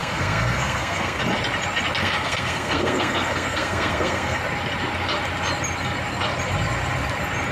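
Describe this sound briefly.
Kobelco hydraulic excavator's diesel engine running steadily at work, with sharp clanks of bucket on stone.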